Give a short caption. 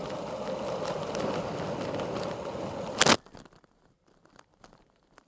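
Bicycle running fast downhill on a rough road: a steady rush of wind and tyre noise with frequent knocks and rattles from bumps.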